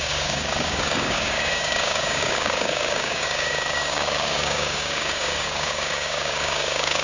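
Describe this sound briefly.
Eurocopter EC 145 helicopter, its twin turbine engines and rotor running under power as it lifts off and hovers, with a steady high turbine whine over the rotor noise.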